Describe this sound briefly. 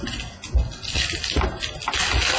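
Trading cards being handled.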